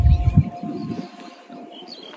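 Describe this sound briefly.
Small birds chirping faintly in the background.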